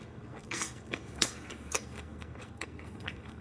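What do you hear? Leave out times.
Close-miked chewing of a big bite of a tortilla wrap filled with grilled chicken and fresh vegetables: wet mouth sounds with many small sharp clicks and smacks.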